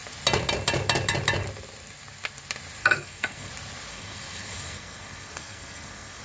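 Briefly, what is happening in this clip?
Diced onions sizzling in hot oil in a metal pot, with a spoon scraping and knocking against the pot as they are stirred.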